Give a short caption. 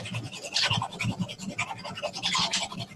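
A pencil shading on paper.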